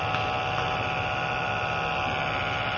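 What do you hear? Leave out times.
Electric pet hair clippers running with a steady hum.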